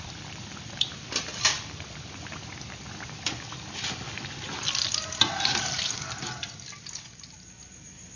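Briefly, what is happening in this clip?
Boiled cassava pieces deep-frying in hot oil in a wok.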